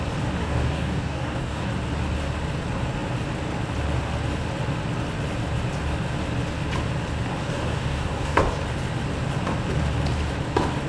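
Tennis ball being hit in a rally: a few sharp pops about a second apart in the second half, the loudest two about two seconds apart, over a steady low background rumble.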